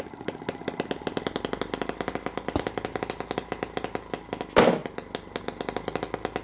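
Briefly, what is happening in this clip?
M12 miniature single-cylinder gasoline engine starting and running on gasoline.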